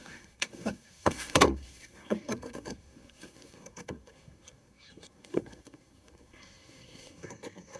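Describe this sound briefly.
Clicks, knocks and rattles of hard plastic dashboard trim and a screwdriver as the glove box's fixing screws are undone and the glove box is worked loose.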